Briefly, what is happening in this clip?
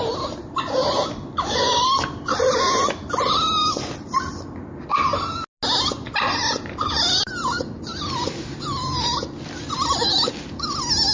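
Yorkshire terrier crying.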